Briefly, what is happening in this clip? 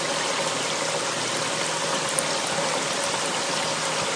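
Mountain stream water flowing steadily over rocks.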